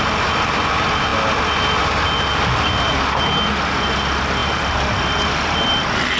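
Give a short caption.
A vehicle's reversing alarm beeping over and over, faint, over the low steady rumble of heavy machinery.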